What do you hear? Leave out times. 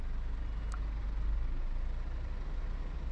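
Scania R410 truck's 13-litre six-cylinder diesel running and revving up and down several times as the truck tries to move on an iced-over surface, with a few short hisses of air.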